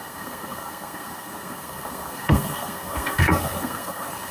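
A single sharp computer mouse click about halfway through, followed by a few softer, faint clicks and rustles over low room tone.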